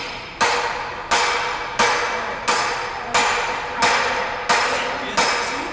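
Dead blow hammer striking a steel bearing installer tool in a steady rhythm of about eleven even blows, roughly three every two seconds. Each blow is a sharp knock with a short metallic ring. The blows are driving the bearing onto the input shaft of an Eaton Fuller 10-speed manual transmission.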